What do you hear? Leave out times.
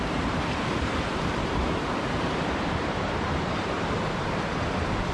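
A river in flood rushing past under a footbridge, a steady wash of fast water, with a few low thumps of wind buffeting the microphone.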